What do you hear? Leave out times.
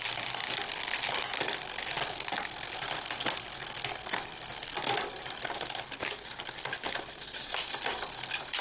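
Bicycle chain and derailleurs running as the cranks are turned by hand, a fast mechanical rattle with occasional sharp clicks as gears are shifted. This is a check of the shifting just after a new chain was fitted, since a new, tighter chain can put the gears out of adjustment.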